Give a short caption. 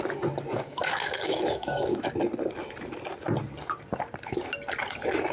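Continuous crunching and chewing as pani puri are eaten rapidly one after another. Crisp, hollow fried puri shells filled with spiced water are crushed whole in the mouth, in irregular bursts with no pause.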